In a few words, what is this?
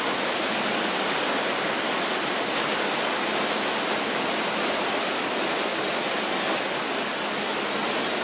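running water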